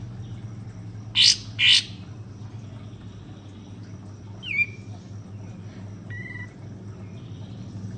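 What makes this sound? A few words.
bulbul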